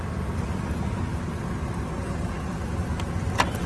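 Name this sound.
traffic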